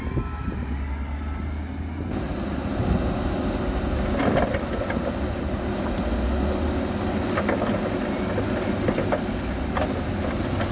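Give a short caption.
Heavy diesel dump-truck engines working, a deep rumble that rises and falls with the revs.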